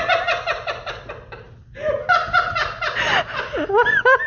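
Laughter in two long bursts of quick pulses with a short pause between them, ending in a few high rising-and-falling whoops.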